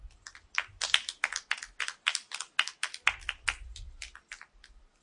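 A small group clapping: separate, uneven claps, a few a second, that thin out and stop about four and a half seconds in.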